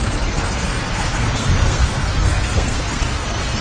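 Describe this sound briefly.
Steady rain falling, a continuous even hiss of drops on leaves and wet ground. Underneath it runs a deep low rumble that swells and fades several times.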